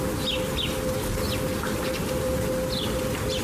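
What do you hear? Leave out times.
Small songbirds calling off and on in quick, high chirps, a steady scatter of short notes, over a faint steady hum.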